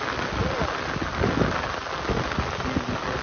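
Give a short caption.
Rain falling on a pond's open water surface: a steady hiss scattered with many brief, irregular splats of drops.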